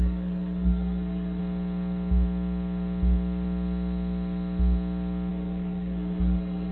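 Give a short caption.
Steady electrical mains hum with a stack of buzzing overtones, on a broadcast capture whose programme feed has dropped out.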